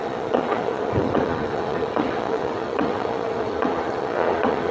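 Indian Railways electric train running with a steady hum and a sharp, evenly spaced click a little more often than once a second.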